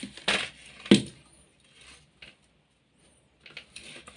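Handling noise as a lead-acid motorcycle battery is lifted, shifted and set down on a tile floor, with one sharp knock about a second in. Lighter clatter near the end as the charger's front panel is handled.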